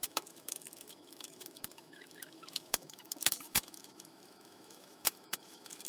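Scattered sharp metallic clicks and clinks, about half a dozen, from hand tools and loose bolts being handled while a motorcycle engine's belt covers are taken off.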